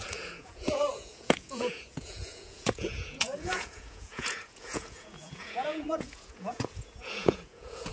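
Footsteps on a rough stone path and stone steps, a series of sharp, irregular knocks, with brief snatches of indistinct voices in between.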